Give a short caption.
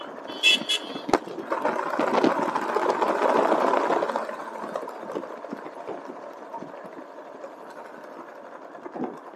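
Road noise of a motorcycle ride, wind and engine swelling and easing in long stretches.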